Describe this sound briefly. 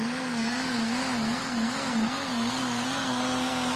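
Dodge Ram diesel pulling truck at full throttle, dragging the sled.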